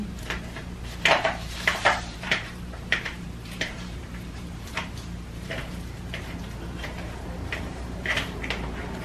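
A fork clicking and scraping against a bowl at irregular intervals as soft avocados are mashed, with a run of sharper clicks about one to three seconds in and more near the end.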